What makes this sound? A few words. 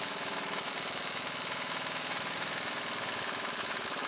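impact wrench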